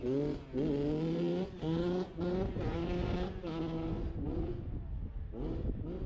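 Suzuki RM65's 65cc two-stroke single revving hard as the dirt bike pulls away, the pitch climbing and dropping several times as it shifts up through the gears, then fading as the bike rides off.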